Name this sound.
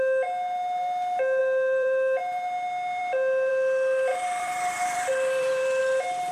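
crossing alarm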